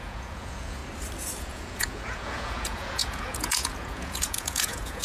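Cooked lobster shell cracking as it is bitten into and pulled apart, with chewing: a scatter of sharp clicks, the loudest about three and a half and four and a half seconds in, over a low steady hum.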